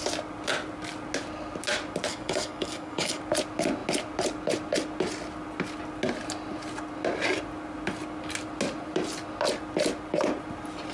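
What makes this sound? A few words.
kitchen utensils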